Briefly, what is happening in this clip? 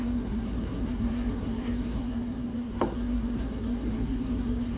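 Steady mechanical hum of a room appliance, one steady pitch under a low rumble, with three short knocks of a knife against a wooden cutting board as meat is sliced.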